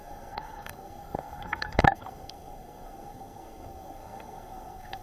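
Muffled rush of river current heard with the microphone underwater, with scattered faint clicks and one louder knock a little over one and a half seconds in.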